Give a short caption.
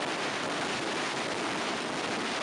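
Close-range fireworks display.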